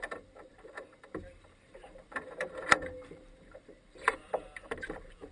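Scattered knocks and clatter of people moving about and handling gear aboard a small boat tied up at a dock, with a sharp knock about two and a half seconds in.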